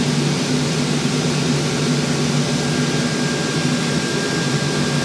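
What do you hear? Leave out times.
Steady hum and whir of power-cable production machinery, with a thin, steady high whine running through it.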